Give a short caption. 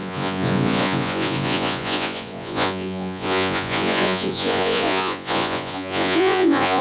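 Plastic snack packets rustling and crackling as they are taken from a bag and handled, a string of short crisp noises.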